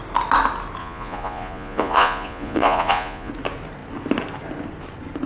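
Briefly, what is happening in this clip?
Close-miked chewing.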